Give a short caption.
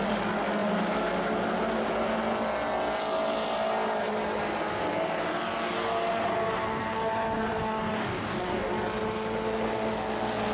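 A pack of Pro4 race trucks racing, with several engines running at once. Their engine notes rise and fall again and again as the trucks pass.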